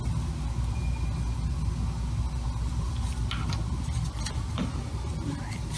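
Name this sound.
room hum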